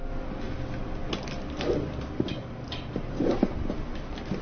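Taped cardboard parcel being handled: crinkling of packing tape and cardboard, with scattered small clicks and rustles.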